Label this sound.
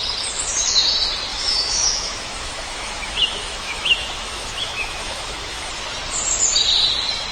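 bird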